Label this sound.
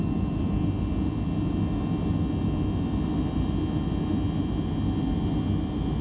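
jet engine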